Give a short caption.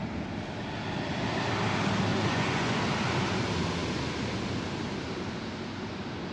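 Electric freight train passing: a Class 185 electric locomotive and its long train of intermodal wagons carrying swap bodies, with steady wheel-on-rail noise.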